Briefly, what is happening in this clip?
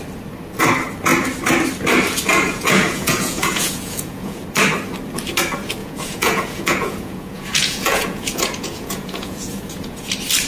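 Scissors cutting through fabric: a long series of sharp snips, coming in runs of several quick cuts with short pauses between them.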